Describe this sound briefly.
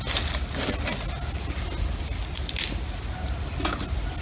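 Small dry twigs snapping one at a time, about half a dozen sharp cracks spread out, with soft crinkling of dry leaves early on as they are broken and packed into a small titanium fire box as kindling.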